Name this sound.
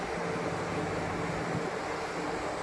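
demolition machinery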